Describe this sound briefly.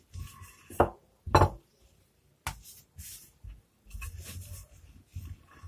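Wooden rolling pin rolling out a disc of bread dough on a countertop.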